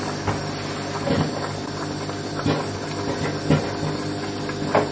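Flour dumplings dropped one at a time into a pot of boiling water, a short plop every second or so, over a steady low hum.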